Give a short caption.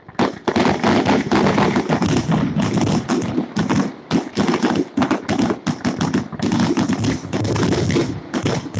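Fireworks display.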